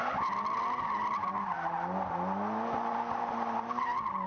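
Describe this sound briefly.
Nissan S13 Silvia's turbocharged SR20DET four-cylinder, fitted with a TD06-20G turbo, revving up and falling back again and again under throttle while drifting. The tyres squeal steadily through the slides.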